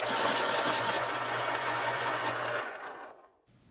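A small machine's fast, steady mechanical rattle over a low motor hum, fading out about three seconds in.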